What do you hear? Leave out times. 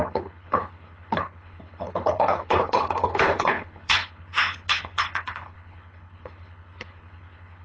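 Plastic sport-stacking cups clacking against each other and the tabletop in rapid runs of clicks as they are stacked up into pyramids and swept back down, with pauses between runs. A steady low hum lies underneath.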